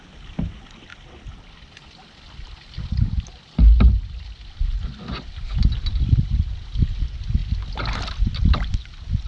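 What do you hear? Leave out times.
Small boat being paddled along a slow river: irregular paddle strokes and splashes with knocks against the hull, over a low rumble of wind on the microphone.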